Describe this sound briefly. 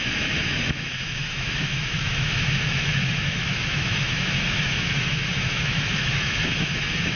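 Helicopter in flight.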